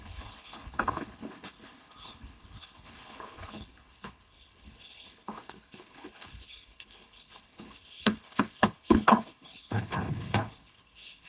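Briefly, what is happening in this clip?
Hands crumbling and rubbing half-dried potato starch lumps on a paper sheet: scattered rustling and small clicks.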